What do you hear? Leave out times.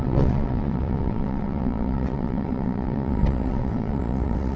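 Car driving, heard from inside the cabin: steady engine and tyre rumble.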